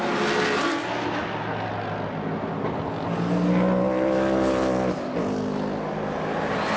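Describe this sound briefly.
A string of racing cars at full speed, engines revving high. Early on there are Porsche 911 GT3 Cup cars.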